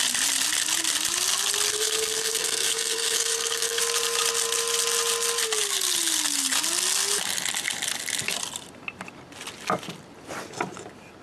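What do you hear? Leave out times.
Wet tobacco leaves and stems crinkling as they are handled in a bucket of water.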